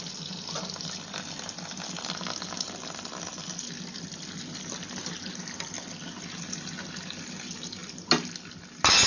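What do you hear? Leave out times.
Tap water running onto cooked penne in a stainless-steel mesh colander, rinsing it in cold water.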